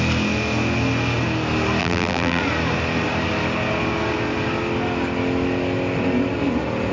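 Two street cars' engines at full throttle on a drag-strip pass, moving away from the start line; the note steps in pitch at gear changes and otherwise holds steady. A voice cuts in near the end.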